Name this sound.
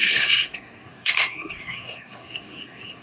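knife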